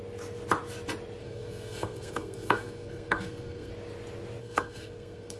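Kitchen knife cutting a carrot into sticks on a wooden cutting board: about seven separate knocks of the blade meeting the board, at an uneven pace.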